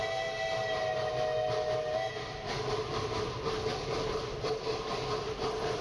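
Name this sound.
steam train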